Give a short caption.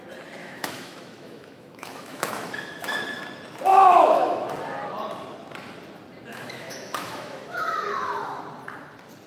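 Badminton rally in a sports hall: rapid racket strikes on the shuttlecock and footwork on the court. A few short loud shouts come through.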